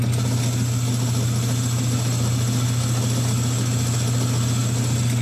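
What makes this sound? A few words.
metal lathe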